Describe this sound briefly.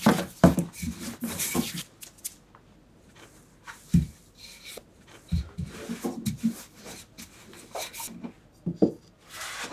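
Wooden rolling pin rolling out tart dough on a floured silicone baking mat.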